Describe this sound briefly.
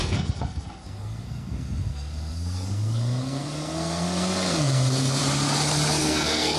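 Mazda CX-7 with an aftermarket cat-back exhaust driving past and accelerating.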